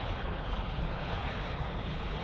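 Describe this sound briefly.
Jet airliner on landing, passing close by: a steady jet engine rumble, with several thin turbofan whines slowly falling in pitch.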